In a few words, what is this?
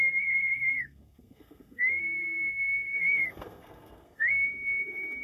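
whistling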